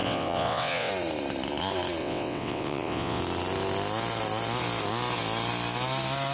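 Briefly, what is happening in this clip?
Small New Paxton two-stroke chainsaw cutting into the trunk of a standing jengkol tree.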